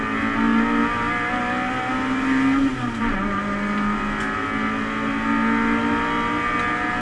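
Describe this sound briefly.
Cabin sound of a Toyota Starlet EP91 race car's 4E-FE four-cylinder engine under hard acceleration.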